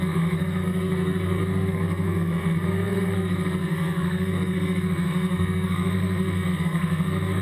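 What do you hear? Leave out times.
Quadcopter's electric motors and propellers buzzing steadily in flight, recorded by the GoPro mounted on the drone itself, with slight shifts in pitch as it manoeuvres.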